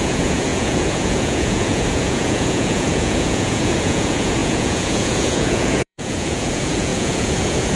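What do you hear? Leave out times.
Steady rushing of river water pouring over a low concrete weir.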